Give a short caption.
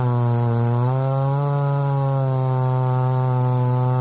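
Supmix chainsaw with a 48 mm big-bore cylinder kit (about 61.5 cc) running at full throttle while cutting through a log, its pitch wavering as the load changes.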